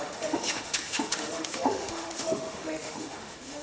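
Horse's hoofbeats on the soft sand footing of an indoor riding arena, irregular soft strikes, with a low voice talking in the background.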